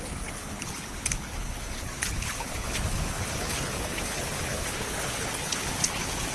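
Shallow stream of water running over rocks, under a steady low rumble, with one loud low thump about two and a half seconds in.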